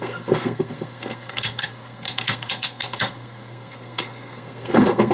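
A quick run of about nine sharp clicks in under two seconds, like typing, over a steady low hum, with a rougher handling sound near the end.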